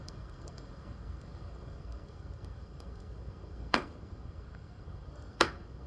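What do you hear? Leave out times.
Small metal clicks of lock-picking tools being handled at a padlock: faint scattered ticks.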